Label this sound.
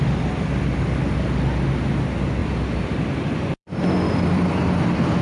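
bus engine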